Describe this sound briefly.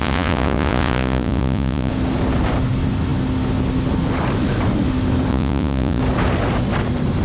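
Heavy wind buffeting on a helmet-mounted action camera over the steady drone of a 150 cc Yamaha FZ-S motorcycle engine at cruising speed, its pitch rising and falling a little.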